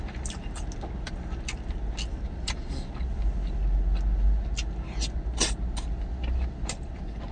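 A wooden spoon scrapes and knocks against a stainless steel food container in a series of short clicks while food is being chewed, over the low steady hum of an idling truck engine.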